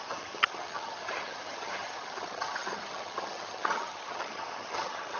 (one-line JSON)
{"title": "Düstere Str., Göttingen, Germany - Sound of rain recorded from window", "date": "2020-08-28 23:22:00", "description": "Recorder: SONY IC recorder, ICD-PX333\nRecorded at the window in front of my desk. The recorder was moved among plants. It touched leaves every now and then.", "latitude": "51.53", "longitude": "9.93", "altitude": "151", "timezone": "Europe/Berlin"}